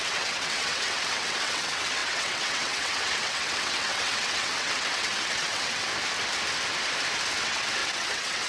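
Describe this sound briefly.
Large hail pelting pavement and vehicles: a dense, steady clatter of countless small hits.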